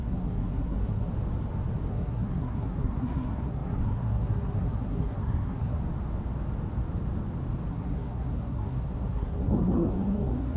oderstraße/okerstraße: am sicherheitszaun des flughafens tempelhof - the city, the country & me: at the security fence of formerly tempelhof airport
cold afternoon, lightly trafficked street, cars, cyclists, pedestrians, birds
the city, the country & me: december 13, 2009